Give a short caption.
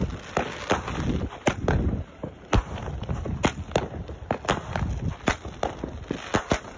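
Aerial fireworks going off.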